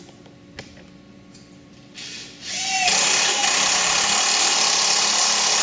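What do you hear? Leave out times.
Cordless drill driving a self-tapping screw through the snowmobile's metal tunnel into the rack's tubing. A few light clicks, a short spin.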